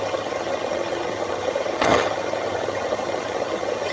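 A three-pound ball of wet clay slapped down once onto the potter's wheel bat, a single sharp thud about halfway through, over a low steady room hum.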